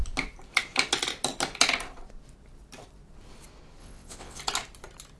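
Makeup brushes and small makeup tools clattering and clicking against each other as they are rummaged through and picked up. A dense run of clicks comes in the first couple of seconds and a few more near the end, with a dull bump at the very start.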